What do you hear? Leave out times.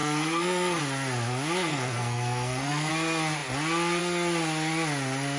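Stihl chainsaw felling a large dead hemlock, making the back cut through the trunk.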